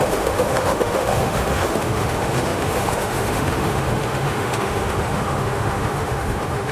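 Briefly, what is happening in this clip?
A Gauge 1 live steam model locomotive and its goods wagons running on the garden-railway track.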